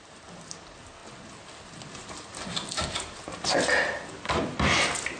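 Kitchen knife slicing a raw chicken breast lengthwise on a wooden cutting board. It is faint at first, then a run of rubbing, scraping strokes comes about halfway through as the blade and the meat halves move over the board.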